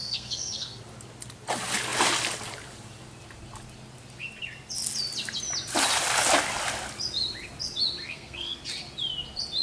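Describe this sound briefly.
A cast net is thrown and hits the pond water.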